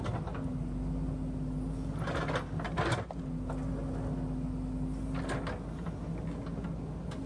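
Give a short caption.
JCB backhoe loader's diesel engine running steadily, its pitch dipping briefly a few times, while the backhoe bucket works a large boulder. Repeated sharp clunks and scrapes of steel on rock come through.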